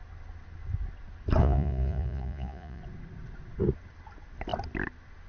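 Underwater sound heard through a camera housing while a speared amberjack struggles on the spear shaft: a steady low rumble, a louder rushing burst about one and a half seconds in, and a few sharp knocks in the second half.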